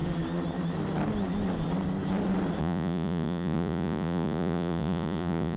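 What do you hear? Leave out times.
Brushless MultiStar 2212 920kv motors spinning 10x4.5 propellers on a 450 quadcopter in flight, heard from a camera mounted on its frame.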